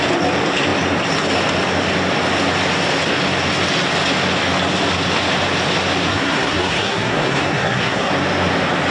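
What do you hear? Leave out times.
Large Hitachi demolition excavator working a concrete structure: its diesel engine and hydraulics run steadily under load while concrete breaks and debris falls.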